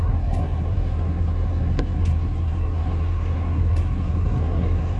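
Fishing boat's outboard motor running steadily at a low trolling speed, a constant low engine hum with a few faint ticks over it.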